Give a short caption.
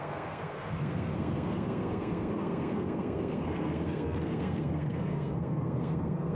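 An automatic soft-cloth car wash heard from inside the vehicle: water spray on the body.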